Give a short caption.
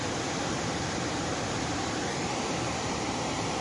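Steady rushing noise of dam water flowing.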